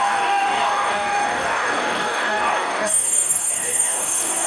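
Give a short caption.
Concert crowd cheering and whistling.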